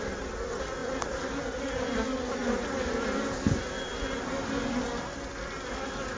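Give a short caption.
A swarm of Korean native honeybees (Asian honeybee, Apis cerana) buzzing in a steady low hum as the swarm settles into its cluster.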